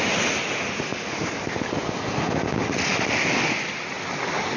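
Surf washing up a beach, a wave hissing in about three seconds in, with a run of sharp crackles and pops through the first three seconds.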